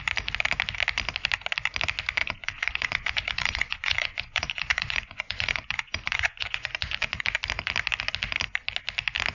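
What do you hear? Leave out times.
Royal Kludge RK M65 mechanical keyboard in stock form, with its factory foam and lubed switches and stabilizers, typed on fast.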